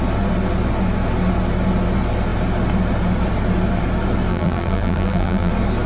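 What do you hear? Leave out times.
Casablanca Lady Delta ceiling fan running steadily, its motor giving a constant low hum with the rush of air from the spinning blades.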